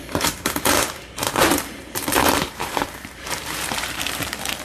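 Plastic wrap and packing tape on an insulated shipping liner crinkling and tearing as the tape is cut with scissors and pulled away: about five separate bursts in the first three seconds, then a quieter rustle.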